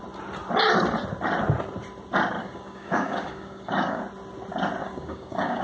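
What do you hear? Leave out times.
Bulldog puppy growling while tugging and shaking a blanket in its teeth.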